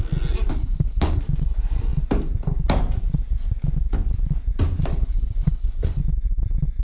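Heavy footsteps of boots thudding up stairs, about ten steps, over a low pulsing drone.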